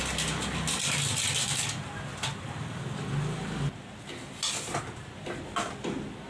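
Plastic spice packet crinkling as it is torn and shaken out over the pot, over a low hum that stops about three and a half seconds in. Then a few sharp clicks and knocks of a plastic jar being taken down and its lid handled.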